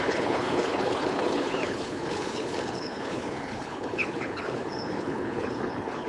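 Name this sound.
outdoor ambience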